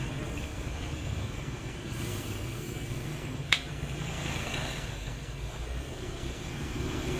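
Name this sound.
vehicle engine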